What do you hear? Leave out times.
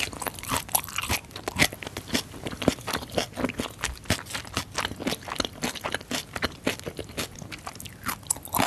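Chewing a mouthful of fermented skate with pork and aged kimchi, giving a continuous run of crisp, wet crunches.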